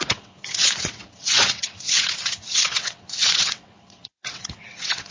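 Bible pages being turned and rustled by hand while looking up a passage: a run of crinkling paper swishes, about one every half second, with a brief pause near the end.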